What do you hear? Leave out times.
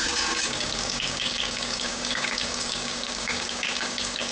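Raw purple and yellow potato sticks frying in hot oil in a steel pot, a dense crackling sizzle for the par-fry. There are sharp metal clinks from the wire fry basket as it goes in, and the sizzle cuts off suddenly. Later come a few light clicks and one short, loud metallic clatter.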